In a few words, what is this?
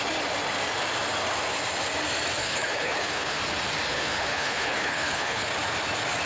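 freight train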